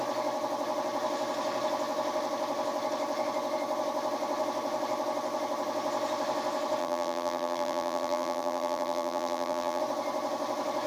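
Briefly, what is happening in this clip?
Air compressor running steadily to feed a paint spray gun: an even mechanical hum with a steady hiss above it.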